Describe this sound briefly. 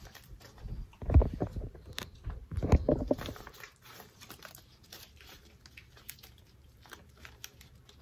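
Folded paper money crinkling and rustling in the hands close to the microphone, with soft knocks of handling.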